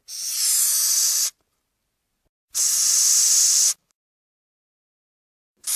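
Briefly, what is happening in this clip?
Madagascar hissing cockroach hissing, air forced out through the breathing holes along its abdomen.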